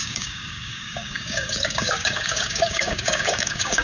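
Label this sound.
pouring water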